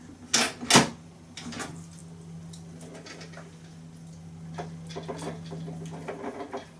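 Ninja Foodi pressure-cooker lid being unlocked and lifted off once the pressure has dropped: two sharp clicks about half a second in, then light knocks and clatters as the lid is handled. A steady low hum runs underneath and stops near the end.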